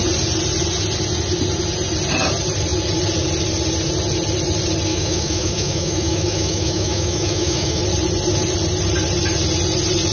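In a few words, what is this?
grilling meat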